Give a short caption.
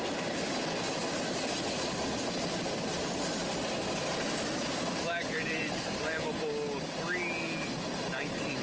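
Empty crude oil tank cars of a BNSF freight train rolling past: steady, loud noise of steel wheels on rail.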